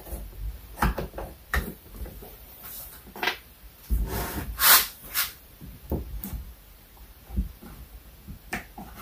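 Scattered small clicks, scrapes and knocks of a screwdriver prying at a Stihl chainsaw's plastic rear handle and its rubber anti-vibration buffers, with a louder scraping clatter about halfway through.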